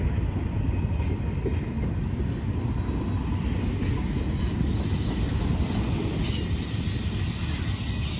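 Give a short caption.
Intermodal well cars of a CSX freight train rolling past: a steady heavy rumble and clatter of steel wheels on the rails.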